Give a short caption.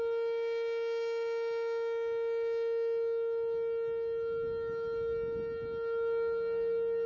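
Federal Signal Thunderbolt 1000 outdoor warning siren sounding its steady alert tone, loud, its level dipping and swelling as the rotating horn sweeps round.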